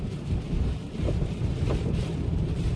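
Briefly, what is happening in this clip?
Loud, fluctuating low rumble of a car driving through a snowstorm: tyre and road noise mixed with wind buffeting, heard from inside the vehicle.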